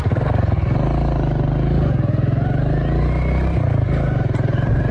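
Small motorcycle engine running steadily while under way, heard close up from the pillion seat.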